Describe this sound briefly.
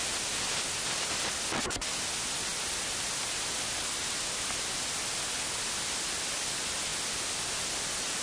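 Steady static hiss like an untuned TV, brightest in the treble.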